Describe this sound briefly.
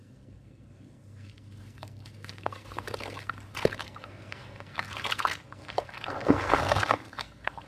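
Hands stirring and swishing through water clouded with sand cement in a metal tub, in irregular sloshing, splashing bursts.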